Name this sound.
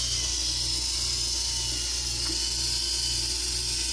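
power antenna motor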